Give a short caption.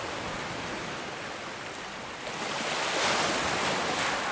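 Ocean surf washing onto a shore.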